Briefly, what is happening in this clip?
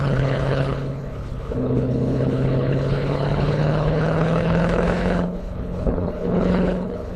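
Mercedes C63 AMG's 6.2-litre V8, with its secondary cats and resonator deleted, heard through a microphone at the exhaust, accelerating hard through the gears. The pitch climbs and falls away at each upshift, with a sharp crack at several of the shifts and a short steady cruise after the first few gears.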